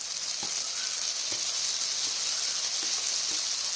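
Chopped tomatoes going into hot oil and onions in a kadhai, setting off a steady frying sizzle that swells as they land, with a few light clicks as pieces drop.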